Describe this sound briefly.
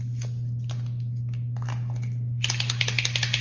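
A POSCA paint marker being shaken to mix its paint before first use.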